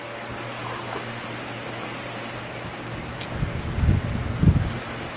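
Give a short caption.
Steady mechanical hum in a small room.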